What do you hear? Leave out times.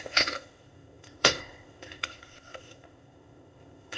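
Metal kitchenware knocking and clinking as a coffee can, a metal measuring scoop and a percolator basket are handled.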